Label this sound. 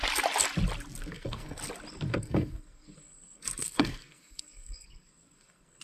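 fish splashing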